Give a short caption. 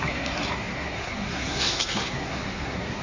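Shallow stream water running in a steady wash.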